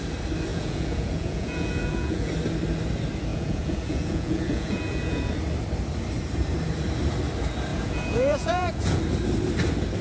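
Autorack freight cars rolling past on the rails with a steady rumble. A brief high ringing tone comes back every few seconds.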